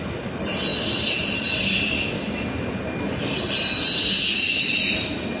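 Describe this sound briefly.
Union Pacific intermodal and auto-rack freight cars rolling past.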